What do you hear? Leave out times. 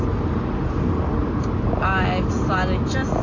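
Steady road and engine rumble of a moving car, heard inside the cabin.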